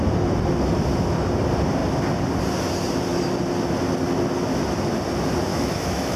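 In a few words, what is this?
ship machinery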